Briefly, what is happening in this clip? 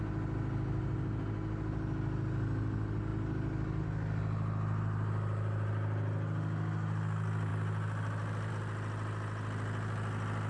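Detroit Diesel two-stroke engine of an old wheel loader idling steadily.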